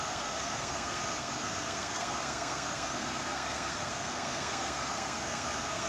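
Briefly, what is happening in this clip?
Steady running noise heard from inside a bus moving through a road tunnel: engine and tyre noise that the tunnel walls make into a continuous roar.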